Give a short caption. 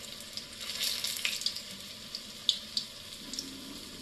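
Onion and wheat-flour vadas sizzling as they deep-fry in hot oil: a steady hiss with a few sharp crackles.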